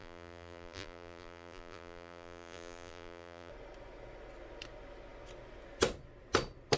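Pliers clicking against the metal end bell of a Traxxas 380 brushless motor as it is pried off during teardown: a few faint clicks, then three sharp metallic clicks near the end. A low steady hum runs underneath.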